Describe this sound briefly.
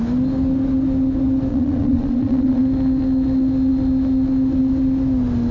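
Wind rushing over the onboard camera of a radio-controlled model airplane gliding with its motor throttled back.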